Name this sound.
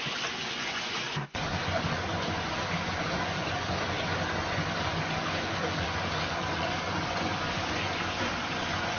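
bathtub faucet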